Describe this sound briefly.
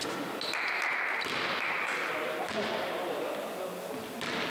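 Indistinct voices of players and officials echoing in a large, mostly empty gymnasium.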